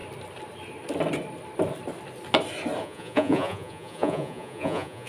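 A spatula scraping and stirring soft cheese curds and sugar around a frying pan, in short strokes a little under a second apart, starting about a second in. The curds are being worked into reduced, sweetened milk.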